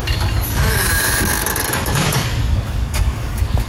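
Steel tool box locker door being swung open and the metal drawers inside handled, giving low mechanical handling noise and sliding metal.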